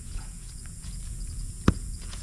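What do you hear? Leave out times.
Steady high-pitched insect chorus.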